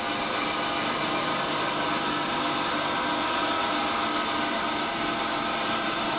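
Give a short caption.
Emco Swing band saw running loud and steady while cutting a thin sheet fed by hand, with high steady tones that come in and fade out as the cut goes on.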